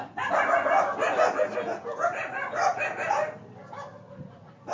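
Domestic animal calls: one long, loud call lasting about three seconds, then a short call near the end.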